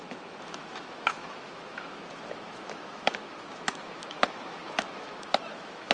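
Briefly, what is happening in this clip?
Baseball practice.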